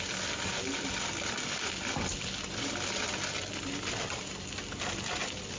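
Plastic food packets crinkling as hands work them open and shake them over a pot, with many small sharp clicks throughout.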